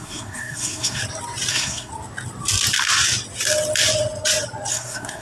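Dry, dusty cement chunk being crumbled by hand into a plastic bucket: gritty crunching and crumbling, with louder crunches about two and a half and three and a half seconds in.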